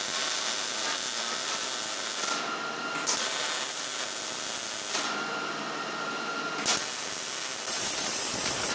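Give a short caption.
Wire-feed (MIG) welder arc crackling steadily as beads are laid on a steel exhaust pipe joint.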